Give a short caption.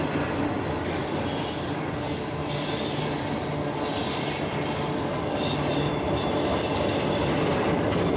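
Double-stack intermodal well cars of a freight train rolling past, their steel wheels running steadily on the rails with some clatter and a thin high wheel squeal at times.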